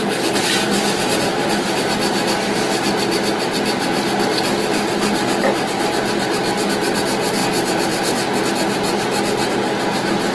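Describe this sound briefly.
Colored pencil scratching steadily on paper as a drawing is shaded in.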